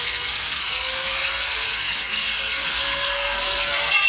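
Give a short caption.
Angle grinder cutting stainless steel tube: a steady motor whine under the harsh hiss of the disc in the metal.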